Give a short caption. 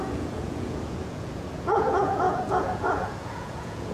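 A dog barking excitedly.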